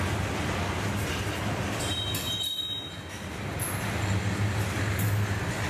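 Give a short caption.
Canadian National freight train rolling past.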